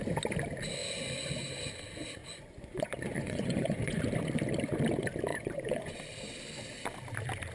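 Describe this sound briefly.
Scuba diver's breathing through the regulator underwater.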